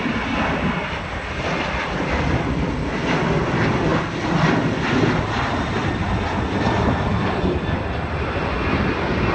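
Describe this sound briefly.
Jet airliner engines at takeoff thrust as planes climb out after departure.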